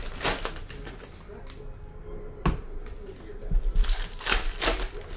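Trading-card pack wrappers being torn open and crinkled in a few short bursts, with a sharp click a little over halfway through.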